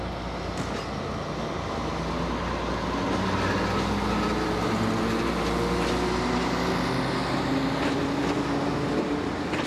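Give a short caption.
Narrow-gauge diesel locomotive (ČSD class 705.9) pulling away with its coaches, its engine note rising as it accelerates, with rail clatter. After a sudden cut.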